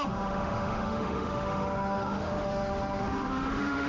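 Inline-four sport motorcycle engine given a quick rev right at the start, then held at steady revs and climbing slowly again from about three seconds in, as the bikes ride into a tunnel.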